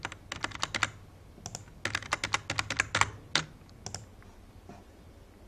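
Computer keyboard keystrokes in two quick runs, typing a password and then typing it again to confirm it.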